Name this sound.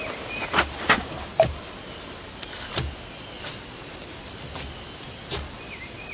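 metal parts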